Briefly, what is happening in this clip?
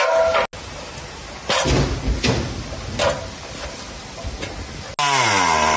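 Aluminium extension ladder clanking and knocking as it is moved and climbed.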